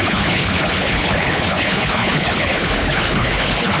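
Steady rain falling on a street, an even hiss of drops. A low rumble comes in near the end.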